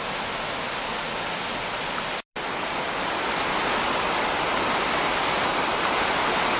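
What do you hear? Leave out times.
Steady rushing of the Josephine Falls cascades, white water pouring over and between large boulders.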